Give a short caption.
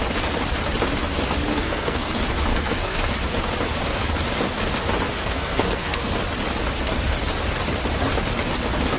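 Steady hiss like falling rain.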